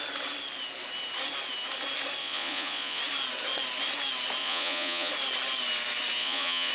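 High-pitched whine of an RC boat's Typhoon 600 electric motor driving its propeller, the pitch wavering up and down as the throttle and load change, growing louder near the end as the boat comes closer.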